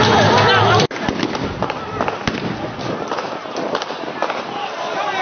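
Loud crowd shouting, cut off abruptly about a second in. Then scattered gunshots from police, sharp single cracks about a second apart, over fainter shouting voices.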